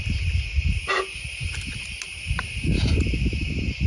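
Crickets chirping steadily, with rustling and scraping as a mini canister shell is pushed down into a cardboard mortar tube by hand. There is a short squeak about a second in and a couple of small clicks.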